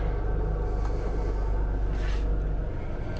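Fischer Panda marine diesel generator running below deck as a steady low hum, weakening a little near the end.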